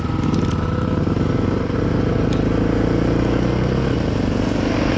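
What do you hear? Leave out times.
Quad bike engine running under way, its note stepping up and down in pitch several times.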